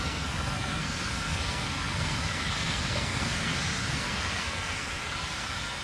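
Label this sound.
rocket engine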